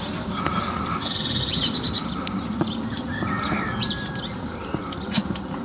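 Blue tits calling: short high chirps throughout, with a rapid trill about a second in.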